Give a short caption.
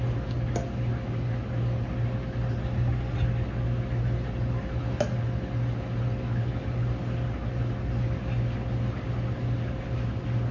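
Cooked chicken adobo being served from the pan onto a plate: a few sharp clinks of a utensil against cookware, three of them, over a steady low kitchen hum.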